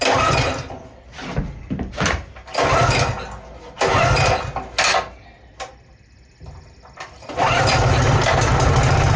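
A pressure washer's small gasoline engine being pull-started on carburetor cleaner sprayed into the intake. Several short recoil-starter pulls, then about seven and a half seconds in it catches, runs for about three seconds and dies out. It firing on the spray shows the engine has spark and compression, which points to a fault in the fuel system.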